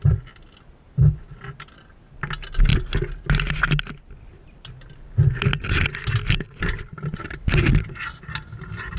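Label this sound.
cockatoo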